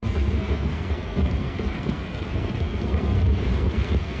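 Wind buffeting the microphone over a steady low rumble of a moving vehicle, starting abruptly just after the beginning.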